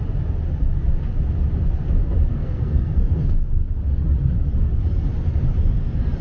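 Tram running along its line, heard from inside the passenger car: a steady low rumble of wheels and running gear, a little louder from about half a second in.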